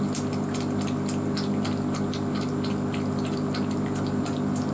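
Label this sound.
cat drinking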